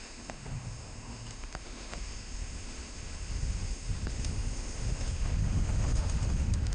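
Giant Stance mountain bike rolling down a dirt trail, with wind rumbling on the microphone. The rumble grows louder about two and a half seconds in as speed picks up, and tyres on dirt plus scattered clicks and rattles from the bike run throughout.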